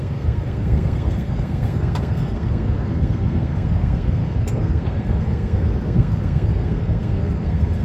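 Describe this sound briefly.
Sailing yacht's inboard engine running steadily as the boat motors, with wind on the microphone.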